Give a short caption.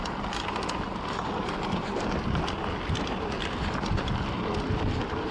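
Mountain bike rolling over a gravel forest track: tyres crunching on loose stones, with many sharp ticks and rattles from the gravel and the bike, and wind buffeting the microphone.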